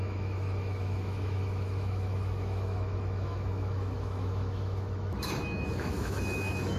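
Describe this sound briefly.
Interior of an E235 series commuter train standing at a platform, with a steady electrical hum.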